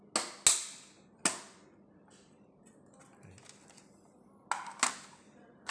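Hard plastic clicks and snaps of a dot matrix printer's top cover being unlatched and lifted off: three sharp clicks in the first second and a half, then three more near the end.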